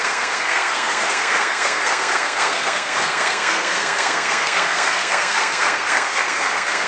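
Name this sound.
applause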